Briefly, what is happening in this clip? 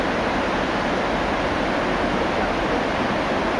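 Steady rush of a small rocky stream, water tumbling over stones.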